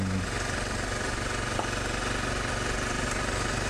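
Honda CRF250M's single-cylinder engine running steadily at low revs.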